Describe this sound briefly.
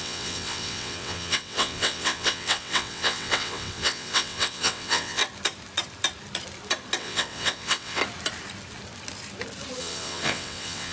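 Metal ladle clacking and scraping against a large iron pan of frying eggs for an oyster omelette, over a steady sizzle.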